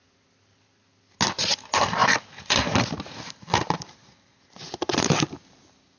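Shark puppet's cloth rustling and bumping against the phone's microphone in irregular bursts, starting about one and a half seconds in after near silence.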